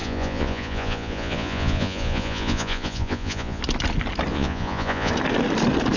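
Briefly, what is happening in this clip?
Mountain bike riding down a rough trail: tyres rolling over dirt and stones and the bike rattling and clicking over bumps.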